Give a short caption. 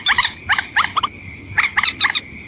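Watercock calls played as a lure: rapid series of short, sharp clucking notes repeating over and over, with a steady high tone running underneath most of the time.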